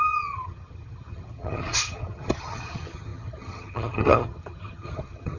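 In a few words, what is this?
cat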